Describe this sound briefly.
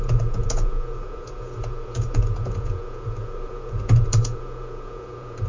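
Typing on a computer keyboard: several short runs of keystrokes as a search query is entered.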